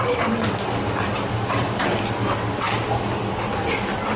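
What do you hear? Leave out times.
Staffordshire terrier playing rough with a brush in its mouth on a tiled floor: scattered knocks and clatters of the brush and claws, with a few short dog whines.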